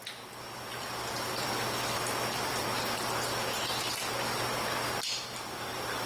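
Close-up eating sounds of a chicken wing being bitten and chewed, with a few sharp wet smacks among a steady mouth noise.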